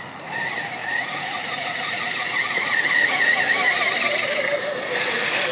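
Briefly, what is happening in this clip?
Electric motor and gearbox of a radio-controlled scale crawler truck whining, the pitch wavering up and down with the throttle.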